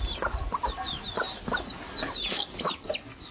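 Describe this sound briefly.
Chickens feeding: a steady stream of short, high peeps from young chicks over soft, short clucks from the hens.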